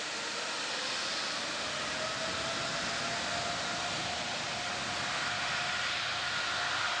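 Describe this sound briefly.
A Saudi Arabian Airlines Boeing 777's twin jet engines making a steady rushing noise.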